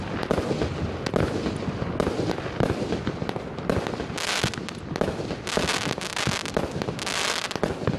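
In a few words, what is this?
firework cake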